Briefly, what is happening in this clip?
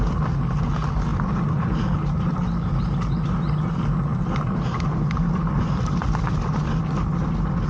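Mountain bike rolling fast over dirt singletrack, heard from a bike-mounted camera: a steady rush of wind and tyre rumble, with the odd small knock and rattle from the bike.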